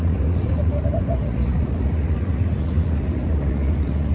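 Steady low rumble of a moving metro train car, with faint voices in the background.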